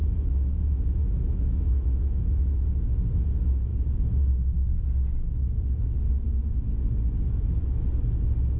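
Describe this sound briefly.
PESA Twist II tram running along the line, heard from the driver's cab: a steady low rumble of wheels on rail and running gear.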